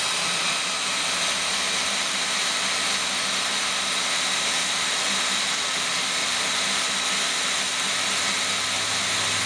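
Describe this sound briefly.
Ryobi battery-powered drill with a Forstner bit boring through marine-grade plastic at low speed.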